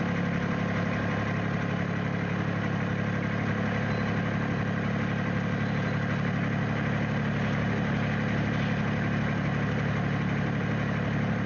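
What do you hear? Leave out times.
Engine of a D2-class ride-on miniature diesel-outline locomotive running steadily at an even pitch while the locomotive moves along the track.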